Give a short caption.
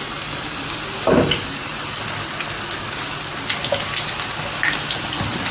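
Cornflour-coated soya chunks frying in hot oil in a non-stick pan: a steady sizzle dotted with crackles and pops that grows louder as more pieces go into the oil.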